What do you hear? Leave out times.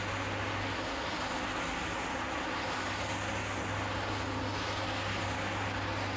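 Rotary floor scrubber running, its spinning brush scrubbing a soapy wet rug with a steady whirring hiss; a low hum underneath drops out and comes back several times.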